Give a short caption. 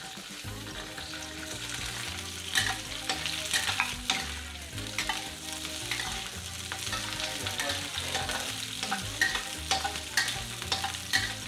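Sliced bell peppers stir-frying in hot oil in a stainless steel wok: a steady sizzle with frequent sharp scrapes and clacks of the metal spatula against the wok.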